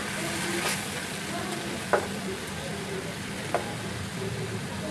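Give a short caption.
Onions, tomatoes and cashews sizzling in a non-stick frying pan as they are stirred with a slotted plastic spatula, with three sharp taps of the spatula against the pan.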